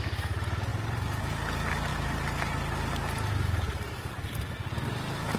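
A motor vehicle engine running close by, a steady low pulsing rumble.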